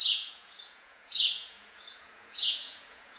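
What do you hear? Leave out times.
A sparrow chirping.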